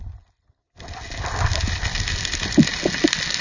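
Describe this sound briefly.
Underwater sound picked up by a camera in a dive housing: a low water rumble with scattered clicks and knocks.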